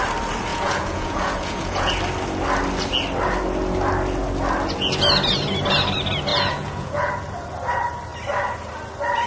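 Dog barking over and over, about two barks a second, over a steady low drone; the barking thins out near the end.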